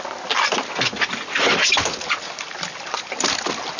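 Irregular patter of small water splashes, with a few louder splashes near the middle.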